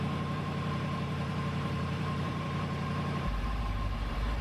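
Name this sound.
car engine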